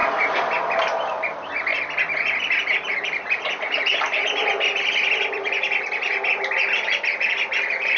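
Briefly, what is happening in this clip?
A brood of Khaki Campbell ducklings peeping together: many short, high chirps overlapping in a continuous chorus.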